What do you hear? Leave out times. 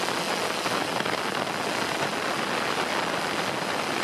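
DJI S1000 octocopter in flight, heard from the camera slung beneath it: a steady, even rushing hiss of rotor wash over the microphone, with a faint high steady whine.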